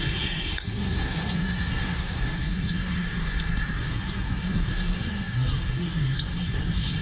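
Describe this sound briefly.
Busy city street traffic heard from inside a moving car: a steady rumble of engines and tyres from the surrounding cars, motorcycles and auto-rickshaws, with a few short horn toots now and then.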